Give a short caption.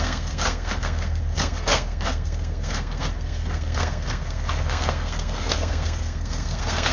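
Bag of alfalfa feed pellets being opened and crinkled, with quick rustles and clicks.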